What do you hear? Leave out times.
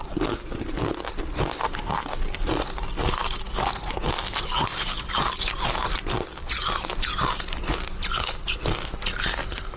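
Crushed ice being bitten and chewed in a continuous run of crisp crunches, heard very close up on a clip-on microphone.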